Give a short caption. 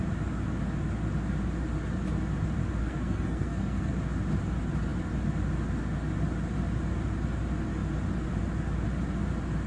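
Steady low hum and rumble inside a carriage of an EMU3000 electric multiple unit.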